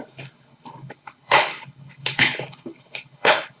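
A few sharp clicks and taps, the loudest three about a second apart, with lighter ticks between them, from objects being handled by hand.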